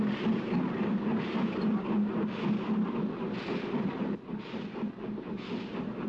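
GWR King class four-cylinder 4-6-0 steam locomotive No. 6000 King George V working under steam, its exhaust chuffing in an even rhythm of about one beat a second.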